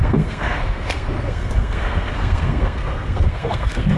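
Wind buffeting the microphone aboard a boat at sea, a steady low rumble, with a single faint click about a second in.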